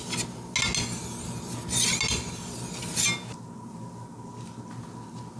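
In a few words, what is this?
whetstone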